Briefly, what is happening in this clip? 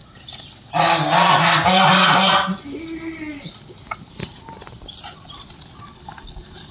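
Goat bleating.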